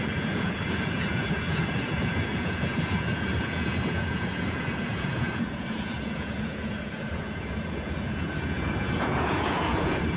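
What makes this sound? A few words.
freight train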